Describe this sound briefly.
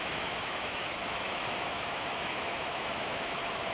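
Steady rush of wind over the onboard camera's microphone of a Ritewing Mini Drak flying wing in fast low flight, with a faint steady tone underneath. It begins abruptly a moment in.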